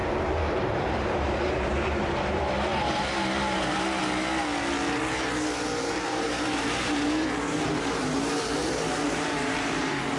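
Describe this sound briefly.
A pack of dirt late model race cars running at full throttle around a dirt oval, their engines wavering in pitch.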